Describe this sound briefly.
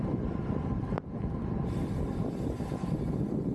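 Motorcycle riding steadily at about 45–50 km/h: wind rushing over the camera microphone, mixed with engine and road noise.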